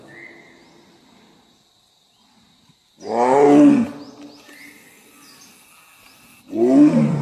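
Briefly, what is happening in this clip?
Bengal tiger roaring.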